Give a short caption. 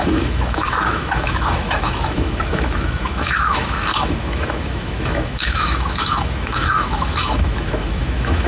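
Foam ice being bitten and chewed: repeated bursts of crunching and crackling as chunks are bitten off and broken up in the mouth.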